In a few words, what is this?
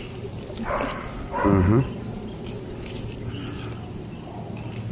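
insect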